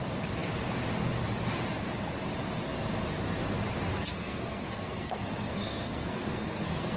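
Steady hiss of meat grilling on a hot tabletop grill pan over a low hum, with a couple of sharp clicks of metal tongs about three and a half and five seconds in.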